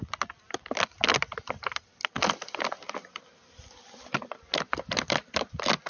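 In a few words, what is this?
plastic sheet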